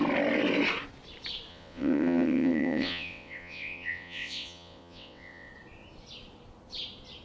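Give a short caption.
Small birds chirping and twittering continually.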